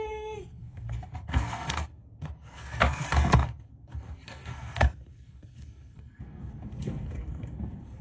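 Rustling and clattering from objects being handled, in irregular bursts over a few seconds, loudest about three seconds in, then dying down.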